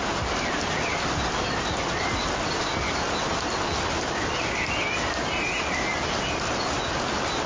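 Steady rain falling, with birds chirping now and then, a few clearer chirps about four and a half to five and a half seconds in.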